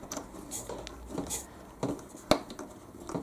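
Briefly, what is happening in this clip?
A pointed hand tool worked into a thin plastic boat hull to start a hole: irregular scraping and small clicks.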